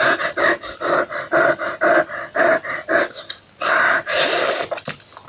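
A boy panting fast through an open mouth, about four short breaths a second, then two longer, noisier breaths and a sharper breath near the end. He is breathing through a mouth stung by sour candy.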